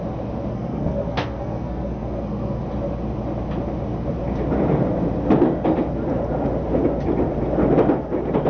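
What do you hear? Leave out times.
Odakyu Line train running at speed, heard inside the car: a steady wheel-and-track rumble.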